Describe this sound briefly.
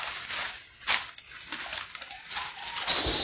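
Footsteps crunching and rustling through dry leaf litter.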